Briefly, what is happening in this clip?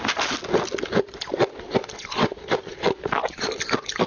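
Close-miked crunching and chewing of ice coated in matcha powder: dense, rapid crunches as the ice is bitten and ground between the teeth.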